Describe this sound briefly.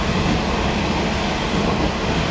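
Old-type Taiwan Railways passenger coach running along the line: a steady rumble of steel wheels on rail, with an occasional sharper knock.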